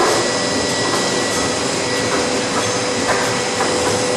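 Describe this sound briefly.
Plastic extruder line running.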